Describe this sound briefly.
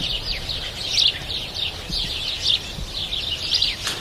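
Songbirds chirping, many short high calls overlapping in a continuous chorus.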